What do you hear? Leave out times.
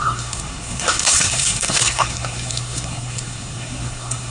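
Fish and a cast net being handled in a small boat.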